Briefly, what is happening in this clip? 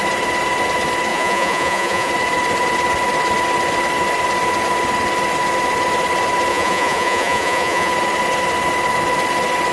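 Steady mechanical drone with a constant high whine.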